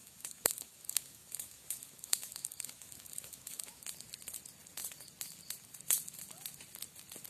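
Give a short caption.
Campfire crackling.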